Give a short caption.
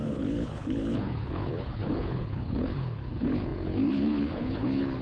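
Dirt bike engine revving up and down over and over as the rider works the throttle along the trail.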